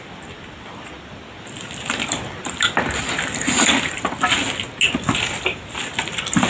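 Fingers squishing and mixing rice and dal on a steel plate, with eating and chewing mouth sounds: after a quiet second or two, irregular soft squelches and small sharp clicks.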